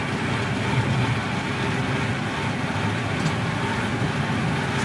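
Steady running noise of a slow amusement-park train ride, heard from aboard one of its open-sided passenger cars.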